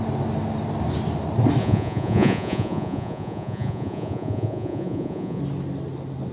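A Mercedes-Benz O530G Citaro articulated city bus heard from inside while under way: the diesel engine runs and the ZF Ecomat automatic gearbox whines, steadier in the second half. A few knocks and rattles come about one and a half seconds in.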